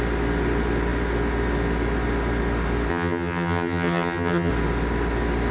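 Steady low hum with a hiss behind it, unchanging throughout.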